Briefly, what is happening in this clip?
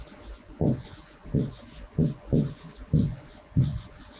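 Marker pen writing on a whiteboard: a faint run of about ten short, scratchy strokes as a line of handwriting is put down.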